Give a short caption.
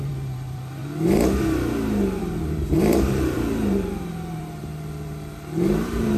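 Mercedes-Benz W210 E-Class engine idling through an exhaust with a gutted muffler.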